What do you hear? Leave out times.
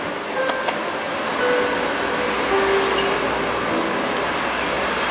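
Steady hum of city road traffic, with a few faint tones drifting through it.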